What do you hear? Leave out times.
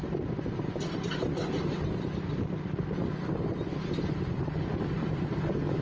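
Road vehicle driving along at a steady pace, heard from on board: an even engine hum with road rumble.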